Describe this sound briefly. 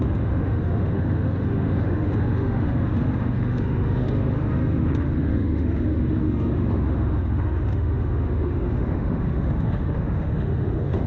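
Ducati Monster S2R's air-cooled L-twin engine running on the move, its pitch rising and falling with the throttle.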